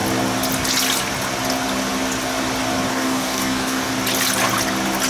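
Used automatic transmission fluid pouring and splashing out of the removed transmission pan into a drain container, with a couple of louder splashes about a second in and again past the middle. A steady hum runs underneath.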